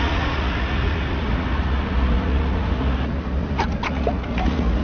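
Steady road traffic noise, a low rumble with an even hiss over it. The hiss drops away a little over two and a half seconds in, and a few sharp clicks and knocks follow about a second later.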